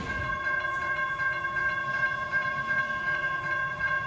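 Railroad grade-crossing warning bell ringing at a steady beat of about three strikes a second, each ring running into the next, signalling an approaching train.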